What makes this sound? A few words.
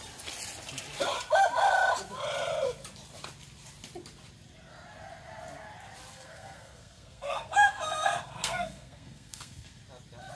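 rooster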